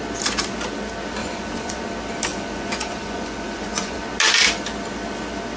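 Coins and metal parts clinking inside a slot machine's coin hopper bowl as it is handled, with a few light clicks and then a quick, loud cluster of clinks about four and a half seconds in.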